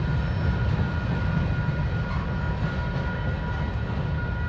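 Rear cars of a freight train, covered hoppers and container cars, rolling away on the rails. Their wheels on the track make a steady low rumble with a few faint, steady high ringing tones, slowly fading.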